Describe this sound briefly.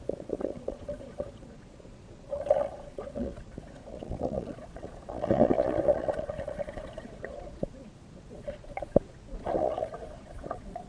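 Pool water sloshing and gurgling, heard muffled from under the water, as a dog moves about on the submerged steps.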